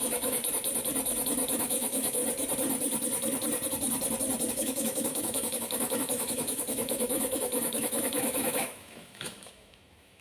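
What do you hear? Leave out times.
Felt-tip marker scribbling on paper in rapid back-and-forth strokes, colouring in a drawing.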